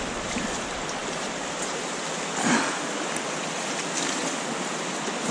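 Steady rush of a fast-flowing river, with a brief louder swell about two and a half seconds in.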